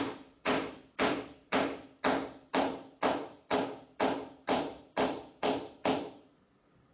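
A steel-headed Japanese hammer (genno) tapping gently on the top end of a wooden board, about thirteen even knocks at roughly two a second, driving the glued board down into the groove of its wooden base. The knocks stop about six seconds in.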